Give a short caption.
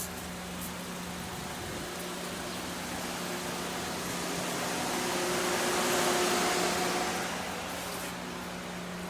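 A motor vehicle's engine running with a steady, even hum.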